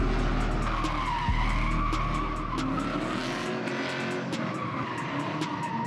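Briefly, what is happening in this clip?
BMW E30 drift car spinning donuts: its engine held at high revs while the rear tyres spin and squeal, a wavering screech that rises and falls as the car circles.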